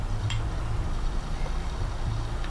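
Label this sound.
beer pouring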